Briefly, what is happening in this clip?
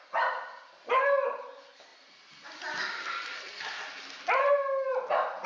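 Dogs barking over and over in quick runs of several barks with short pauses, each bark dropping in pitch.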